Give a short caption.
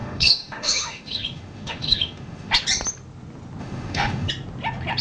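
Budgerigar chattering.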